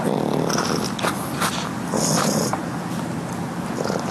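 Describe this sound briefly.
French bulldog puppy gnawing a rubber teething toy: a steady low rumble of breath and chewing.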